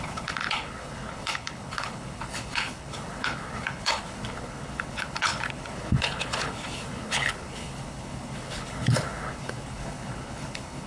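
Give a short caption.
Scattered clicks and taps of a small screwdriver prying the plastic latch tabs of a Saab 9000 SCC car computer's plastic case apart.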